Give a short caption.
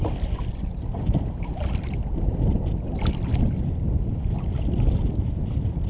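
Strong wind buffeting the microphone in a steady low rumble, with choppy lake water lapping against the aluminum jon boat's hull in scattered small splashes and knocks.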